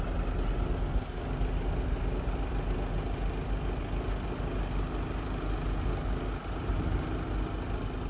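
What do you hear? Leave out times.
Heavy diesel engines of a bulldozer and dump truck running under load.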